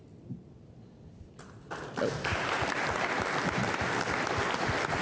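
Audience applause starting about two seconds in: many hands clapping at once, dense and steady.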